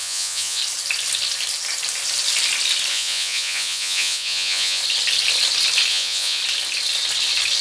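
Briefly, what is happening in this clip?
Eggplant slices sizzling and crackling in hot oil in a frying pan.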